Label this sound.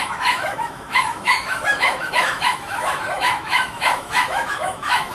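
dog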